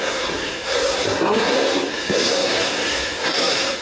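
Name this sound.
breathing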